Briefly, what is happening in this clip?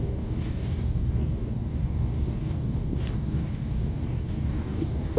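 A steady low rumble runs under small handling clicks from a baitcasting reel.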